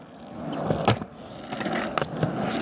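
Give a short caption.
Skateboard wheels rolling on concrete, the noise swelling and fading as the board speeds up and slows, with a few sharp clacks of the board striking the ground.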